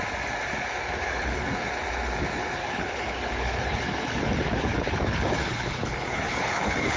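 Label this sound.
skid steer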